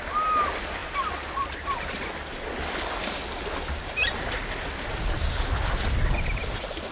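Several short bird calls over a steady background hiss, with a low rumble swelling about five to six seconds in.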